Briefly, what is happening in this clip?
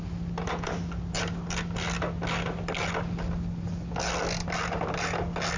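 Hand socket ratchet clicking as nuts are tightened down, in several quick runs of rapid clicks with short pauses between them.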